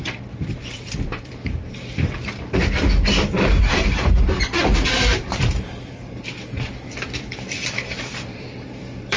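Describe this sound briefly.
Hand handling noise as a downrigger's steel cable and plastic terminator are worked by hand.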